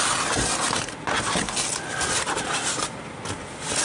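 Thin foam packing sheet rustling as it is wrapped back around a plastic model-kit sprue, with several light clicks and taps of the plastic in the first couple of seconds.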